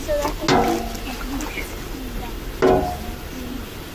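Two metallic clanks about two seconds apart, the second louder, each ringing briefly as metal cookware is handled and set down.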